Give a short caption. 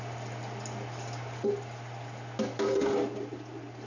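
Dishes being washed by hand in a sink: water sloshing.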